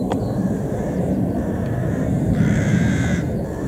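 A crow gives one harsh caw about two and a half seconds in, over a steady low rumbling noise.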